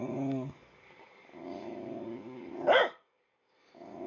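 A schnauzer growling in two stretches, the second ending in one sharp, loud bark about three seconds in.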